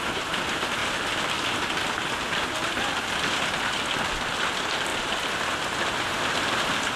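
Heavy rain falling steadily, with a few sharp ticks here and there.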